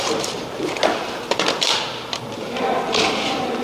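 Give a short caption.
A few sharp, scattered clicks and knocks in a small room.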